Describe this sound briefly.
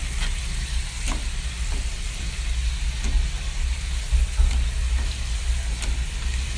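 Thin potato slices sizzling as they fry in oil in an aluminium pan.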